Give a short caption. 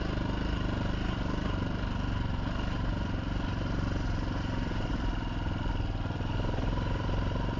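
Minsk X250 motorcycle's single-cylinder engine running steadily under way on a dirt track.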